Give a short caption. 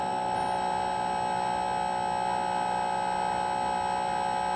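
The single electric motor and propeller of an E-Do Model SkyEye RC plane, heard from its onboard camera, giving a steady, high whine in cruise.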